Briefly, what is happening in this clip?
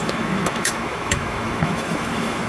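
A few light clicks and taps from a car stereo's sheet-metal chassis and plastic parts being handled during disassembly.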